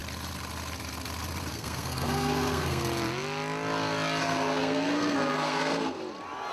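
Formula Offroad buggy's engine revving hard as it climbs a steep dirt slope: a low drone that swells into a loud, high-revving tone, its pitch stepping up about three seconds in and holding. It cuts off abruptly near the end, leaving only a faint sound.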